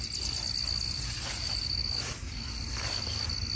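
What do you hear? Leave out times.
A high, steady insect trill that breaks off and starts again a few times, over soft footsteps on grass.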